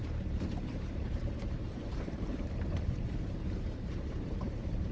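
Small outboard motor idling with a steady low hum, with wind on the microphone. A few faint knocks and rubs come through as a pot rope is hauled by hand over the boat's side.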